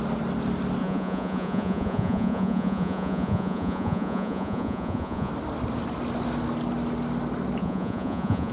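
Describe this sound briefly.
Steady low engine drone, its pitch wavering slightly, over the wash of sea waves and some wind on the microphone.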